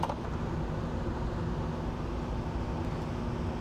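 Biosafety cabinet blower running: a steady rush of air with a low hum.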